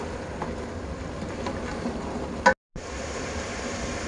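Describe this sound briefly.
Food frying in a pan with a steady sizzle.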